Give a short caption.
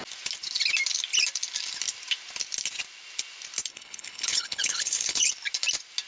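Plastic toy lab parts being handled on a glass tabletop.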